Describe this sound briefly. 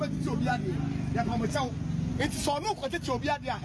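Men's voices talking over the steady low hum of a running motor vehicle engine.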